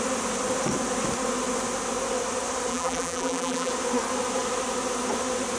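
Steady buzzing hum of a huge honey bee swarm, thousands of bees crawling over a hive box and flying in the air after being taken out of their cavity.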